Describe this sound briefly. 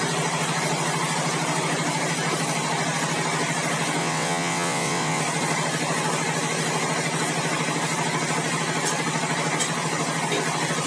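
Sawmill band saw machinery running steadily: a continuous loud mechanical hum with a low droning tone.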